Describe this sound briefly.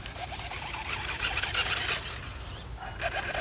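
Vintage Marui Big Bear radio-controlled monster truck's electric motor and gears whining as it drives through snow, the pitch rising and falling with the throttle and cutting out several times as it stops and starts, with a hiss of tyres churning snow.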